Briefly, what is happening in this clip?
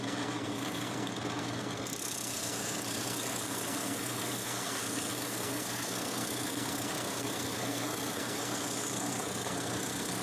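Drill press spinning a sanding drum, with a steady motor hum.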